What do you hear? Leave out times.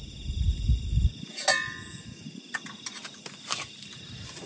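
Clicks, knocks and rustling of gear being handled in a car's cargo area, including a metal gas canister.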